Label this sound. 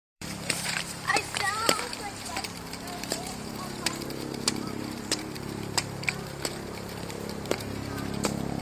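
child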